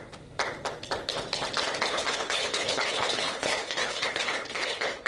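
Audience applauding: a few scattered claps at first, building into steady applause about a second in, then dying away at the end.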